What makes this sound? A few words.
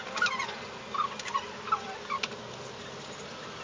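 bird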